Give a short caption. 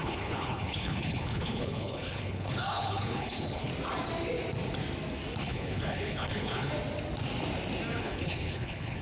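A basketball bouncing on a gym court floor in irregular thuds as players dribble and pass, with players' voices calling out in the hall.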